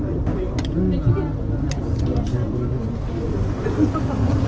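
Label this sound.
tongs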